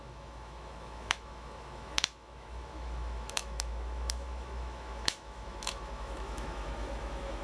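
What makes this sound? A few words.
HHO bubbles igniting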